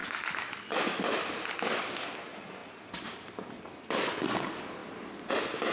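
Neighborhood consumer aerial fireworks going off: about five sudden bangs, the loudest about half a second in, each followed by a run of fast crackling that dies away.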